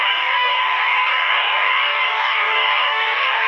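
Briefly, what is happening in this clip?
STIHL 070 two-stroke chainsaw running at high revs under load as it rips lengthwise through a Merbau hardwood log.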